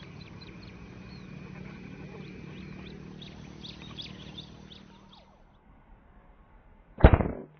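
Small birds chirping over and over in the rice, then about seven seconds in a single sharp, loud crack of an air rifle shot.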